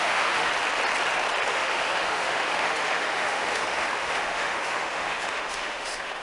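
Church congregation applauding, loudest at the start and slowly tapering off near the end.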